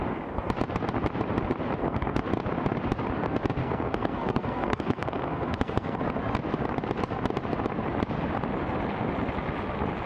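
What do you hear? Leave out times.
Fireworks display: a continuous, dense barrage of overlapping bangs, pops and crackling from bursting aerial shells and ground effects.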